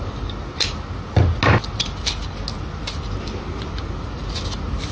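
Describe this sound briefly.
Small metal parts of a tin toy car clicking and clinking as they are handled: a wire axle assembly and wheels being fitted to a pressed-tin chassis.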